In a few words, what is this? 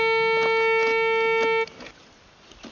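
metal detector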